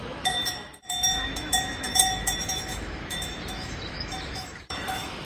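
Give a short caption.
Several cowbells clanking at uneven intervals, overlapping ring after ring.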